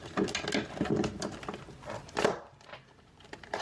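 Scattered clicks and knocks of a cash budget binder and its plastic pouches being picked up and handled on a tabletop, with one sharper knock about two and a half seconds in.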